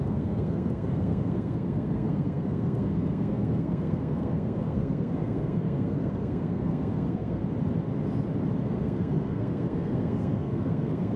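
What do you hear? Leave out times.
Steady cabin roar inside a Boeing 737-800 on approach with its flaps extended, heard from a window seat over the wing: the CFM56-7B jet engines and the rush of airflow blend into one even, low rumble.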